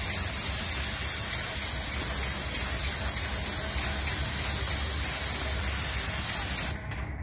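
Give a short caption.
Airless paint spray gun with a 310 fine-finish tip spraying in a steady high hiss.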